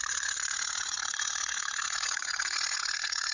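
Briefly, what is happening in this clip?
Tin toy pop-pop steam boat running in a tub of water, its little boiler giving a steady, rapid mechanical putt-putt.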